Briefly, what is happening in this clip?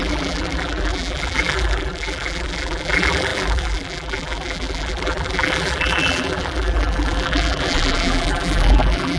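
Force Motors ambulance van's diesel engine running at idle with a steady low rumble.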